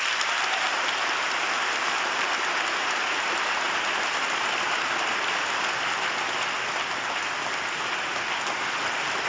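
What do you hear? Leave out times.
Large audience giving a standing ovation: loud, dense, steady applause that breaks out all at once.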